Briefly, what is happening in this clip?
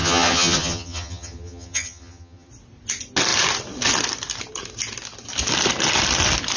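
Handling and opening a cardboard figure box.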